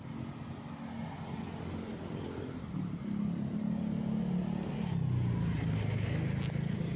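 Road traffic: motor vehicle engines running steadily along the street, with the engine rumble growing louder about five seconds in.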